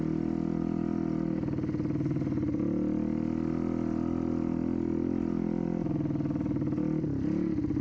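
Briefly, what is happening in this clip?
Honda Win trail motorcycle with a swapped-in Yamaha Jupiter four-stroke single-cylinder engine, running under way at a fairly steady engine speed with only small rises and falls.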